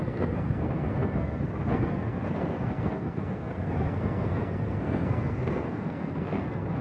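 Steady rush of wind on the microphone of a Hero Splendor motorcycle under way, with its small single-cylinder engine and tyre noise underneath.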